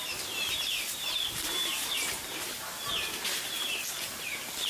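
Small birds chirping over and over, short falling chirps several times a second, over a faint outdoor background.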